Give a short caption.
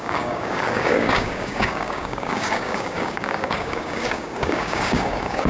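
Snow boots crunching and scuffing over packed snow and broken ice in irregular footsteps.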